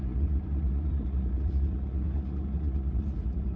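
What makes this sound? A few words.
bus engine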